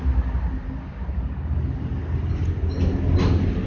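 Low, steady rumble of a passing vehicle.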